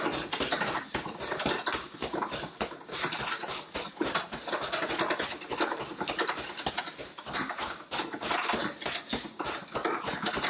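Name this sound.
punching bag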